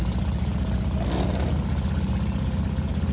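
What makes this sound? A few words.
motorcycle engine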